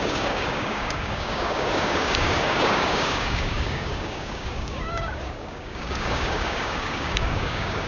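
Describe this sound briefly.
Small sea waves breaking and washing up a sandy shore.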